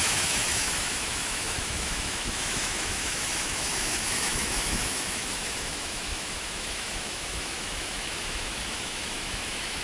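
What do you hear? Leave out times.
Sea surf washing and breaking against the rocks of a jetty, with wind buffeting the microphone in low rumbling gusts.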